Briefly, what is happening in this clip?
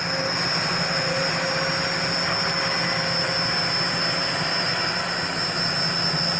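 Steady low engine rumble of heavy earthmoving machinery working on a construction site, with a constant high-pitched tone over it.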